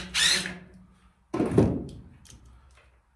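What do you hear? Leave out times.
Cordless drill running under load, drilling through a timber batten into steel angle iron.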